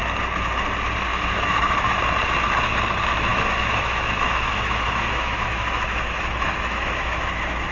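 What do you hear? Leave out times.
Battery-powered Trackmaster toy trains running on plastic track.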